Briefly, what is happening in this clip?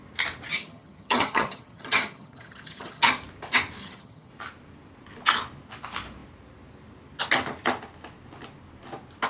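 Irregular clicks, taps and clatters of hard plastic as diamond-painting trays, bead containers and a plastic toolbox tray are handled and set down on a table.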